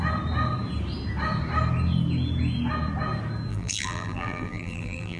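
Oriental magpie-robin singing: a run of short repeated notes, then a single sharp, loud note falling steeply in pitch about three and a half seconds in, followed by short higher whistled notes.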